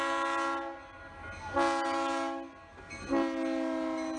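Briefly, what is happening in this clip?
A freight train's diesel locomotive air horn sounds three blasts of several notes at once.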